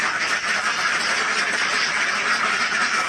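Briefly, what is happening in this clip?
A large flock of Pekin ducks quacking continuously in a dense, overlapping chorus as they crowd in at feeding time.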